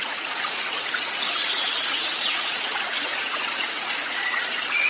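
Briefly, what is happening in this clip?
A steady rushing hiss like a flowing stream.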